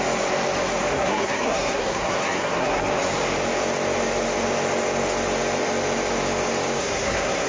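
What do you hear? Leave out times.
Compressed-air paint spray guns hissing steadily over the hum of a running air compressor motor.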